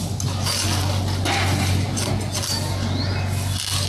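A tapper's knife cutting and scraping at the crown of a palmyra palm: a handful of short, sharp strokes about a second apart, over a low steady hum.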